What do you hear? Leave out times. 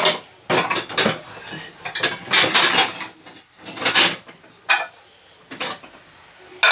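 A plate and a fork clattering.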